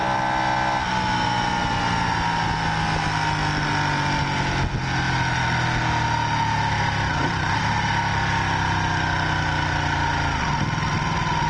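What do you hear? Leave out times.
Ducati Panigale 899's Superquadro V-twin engine heard from onboard as the bike slows.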